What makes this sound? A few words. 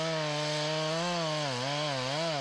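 chainsaw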